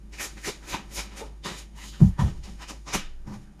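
A deck of tarot cards being handled and shuffled, a quick run of short papery card clicks, with a low thump a little over two seconds in.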